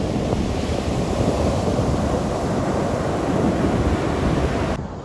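Ocean surf breaking and washing up the beach, with wind rumbling on the microphone. About four and a half seconds in, the sound drops suddenly to a quieter, duller rumble.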